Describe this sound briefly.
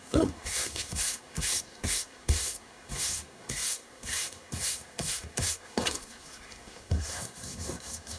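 Pencil and eraser working on drawing paper.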